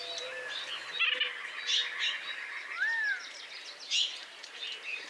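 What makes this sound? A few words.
birds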